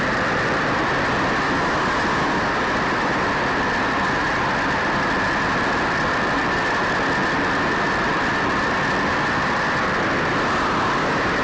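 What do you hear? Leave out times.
Steady, unchanging drone of a B-25 Mitchell's two Wright R-2600 Twin Cyclone radial engines and the rush of air, heard from inside the bomber's glazed nose compartment in cruising flight.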